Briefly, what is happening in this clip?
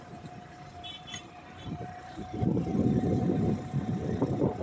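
Motorcycle running at riding speed with a steady engine hum.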